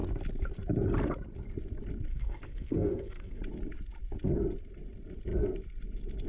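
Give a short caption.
Underwater sound picked up by a diver's camera: water rushing and gurgling past the housing, with many short knocks and clicks scattered throughout.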